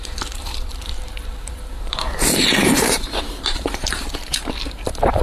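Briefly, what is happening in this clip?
Close-miked mouth sounds of eating soft mapo tofu from a wooden spoon: small wet chewing clicks throughout.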